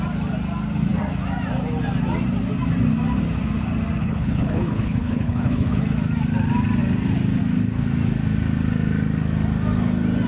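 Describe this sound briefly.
Crowd talking in the street over a steady low engine rumble, from a motorcycle tricycle running among the people.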